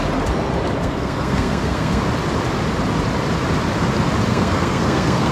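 Steady rush of a shallow, boulder-strewn river rapid, water pouring around rocks and past a canoe being walked through it.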